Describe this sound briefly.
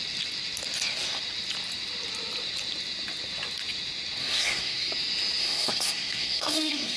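A steady shrill chorus of crickets, with many scattered short clicks and smacks of people eating rice: chewing and mouth noises.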